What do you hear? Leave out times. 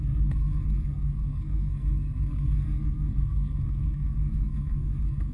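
Boat engine running steadily, a low even hum heard through a boat-mounted camera.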